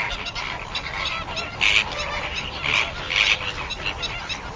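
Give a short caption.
A flock of greater flamingos calling.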